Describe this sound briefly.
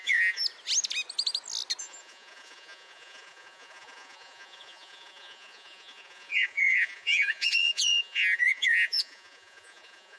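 Common blackbird singing.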